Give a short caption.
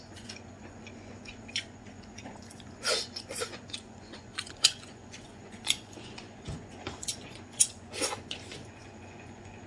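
A person eating close to the microphone: chewing with wet mouth noises and many short lip smacks and clicks.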